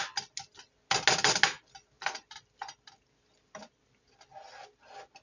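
Wooden spoon stirring chopped ham and mushrooms in a frying pan: a quick run of clicks and scrapes against the pan, with a longer scrape about half a second in, easing to softer stirring near the end.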